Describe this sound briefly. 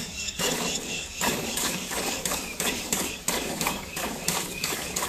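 Buffalo being milked by hand.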